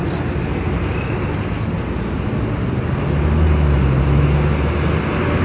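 A three-axle battery-electric city bus pulling slowly past at close range over a steady background of traffic noise. About three seconds in, a low steady hum grows louder as the bus draws alongside, then eases off near the end.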